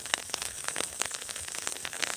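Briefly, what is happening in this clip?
Floodwater rushing fast through a small brick-and-concrete road culvert: a steady noisy rush full of fine crackles.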